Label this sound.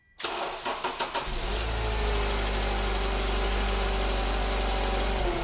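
car engine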